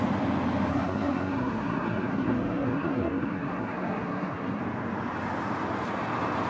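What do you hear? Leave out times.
Jet airliner engines on landing approach.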